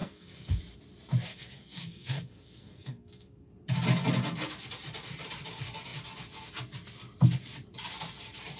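A stainless steel wire brush scrubbing built-up gunk off the sink in fast, scratchy strokes, starting about three and a half seconds in after some light knocks and rustling. The scrubbing breaks briefly with a knock about seven and a half seconds in, then carries on.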